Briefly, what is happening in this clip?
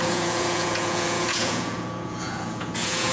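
Steady mechanical hum with a whine and a hiss, with a few light clicks as the outboard motor's fittings are handled.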